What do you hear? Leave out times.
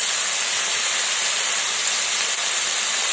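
Chopped onions sizzling in hot oil in a pan, a steady hiss.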